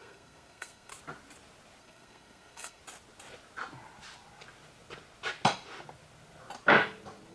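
Scattered light metallic clicks and clinks of a hand tool and small metal parts as the 10 mm bracket bolts holding the wheel speed sensor wire are taken off a truck's front upper control arm. The loudest clink comes near the end.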